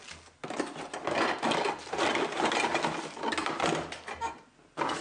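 A cardboard box being opened and a plastic dog puzzle toy, a Trixie Turn Around, pulled out of it: rustling of cardboard and plastic wrap with light knocks and clatter of hard plastic parts.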